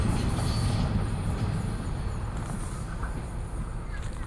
頭城鎮城北里, Yilan County - In Sports Park
In Sports Park, Birdsong, Very hot weather, Traveling by train, Child's voice
Yilan County, Taiwan, 7 July 2014, 15:46